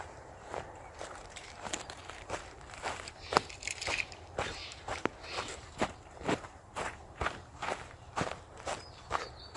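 A person's footsteps walking over dry grass and pine needles on a forest floor, about two steps a second, growing steadier and louder about one and a half seconds in.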